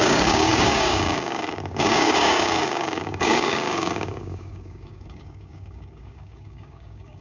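Lifted Chevrolet pickup's engine revved hard three times through a traffic cone held over the exhaust tip, each rev falling away. About four seconds in it drops back to a quiet, steady idle.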